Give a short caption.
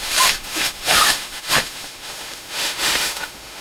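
Irregular rustling, clicks and light clinks of things being handled, coming in clusters.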